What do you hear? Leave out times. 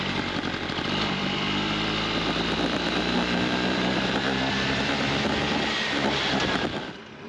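Vespa scooter engine running while riding, its pitch rising and falling with the throttle.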